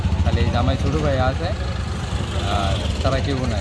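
A man talking over a steady low rumble.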